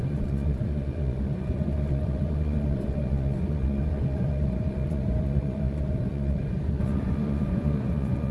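Jet airliner cabin noise on final approach: a loud, steady low rumble of engines and airflow, with a faint whine from about a second in that slides slightly lower near the end.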